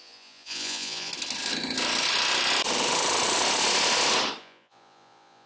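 Pneumatic rivet gun hammering rivets into the aluminium hull skin of a Grumman Goose, backed by a bucking bar. It gives a loud, rapid rattle that starts about half a second in, runs for about four seconds and stops abruptly, leaving a faint steady hum.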